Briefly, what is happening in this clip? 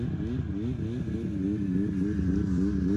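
Snowmobile engine running at speed, its pitch rising and falling with the throttle.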